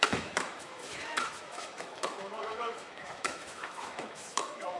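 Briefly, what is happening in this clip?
Pickleball paddles striking the ball in a rally.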